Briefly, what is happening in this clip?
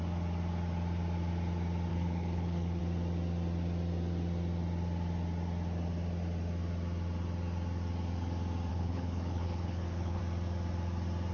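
Cessna 150's four-cylinder Continental O-200 engine and propeller in a steady climb-power drone, heard inside the cabin.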